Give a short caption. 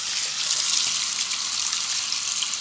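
Water from a backwash sink's handheld sprayer running steadily over a man's lathered, shaved head and splashing into the basin with scattered drips, as the lather is rinsed off.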